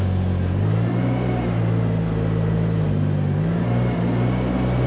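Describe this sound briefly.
Engine of a small ride-on barn machine running as it drives along the barn alley. Its speed changes several times.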